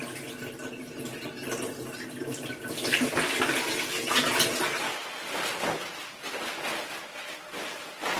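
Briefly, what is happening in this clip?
Kitchen tap running into a stainless steel sink while dishes are scrubbed with a brush.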